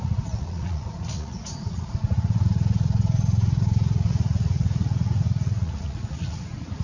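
An engine running with a low, pulsing rumble that grows louder about two seconds in and eases off near the end.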